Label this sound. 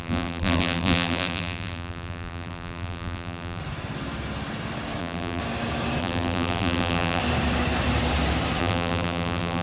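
truck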